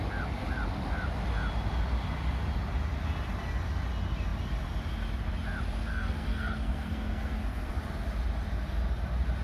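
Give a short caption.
Low, steady rumble of twin ALCO WDG3A diesel locomotives (16-cylinder ALCO 251 engines) approaching from far down the line. Three short runs of quick high chirps sound over it.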